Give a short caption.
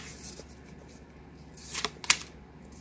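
Pokémon trading cards being flipped through by hand.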